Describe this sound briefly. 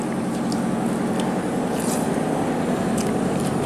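A steady mechanical hum from an appliance running in the room, with a few faint soft clicks of a man chewing food.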